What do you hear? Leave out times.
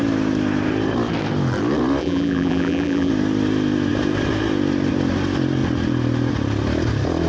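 2023 KTM 450 SX-F motocross bike's single-cylinder four-stroke engine, ridden hard, revving up and down over and over as the throttle is opened and closed.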